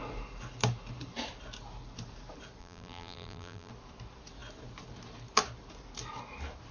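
Hands handling a coiled 8 mm braided rope and the white band around it: soft rustling with a few sharp clicks and taps, the loudest about half a second in and near five and a half seconds in.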